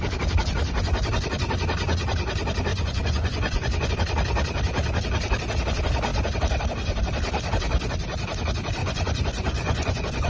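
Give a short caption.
Hand drill spindle, a velvetleaf host spindle in a thistle-stem coupler, spun rapidly back and forth by hand so that its tip grinds against the wooden hearth board: a steady, fast rubbing and rasping of wood on wood as it works up heat and char dust toward an ember.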